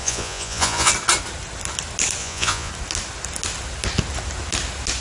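Fatwood fire crackling in a small folding metal twig stove: sharp, irregular pops and clicks, a few each second.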